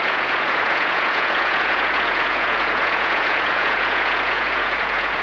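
A large hall audience applauding: dense, steady clapping from many hands, easing off near the end.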